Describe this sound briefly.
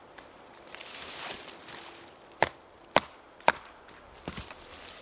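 An axe knocking against a birch log.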